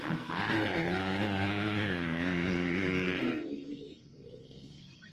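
Dirt-bike engines revving hard as they race past, rising and falling in pitch, then fading quickly about three and a half seconds in.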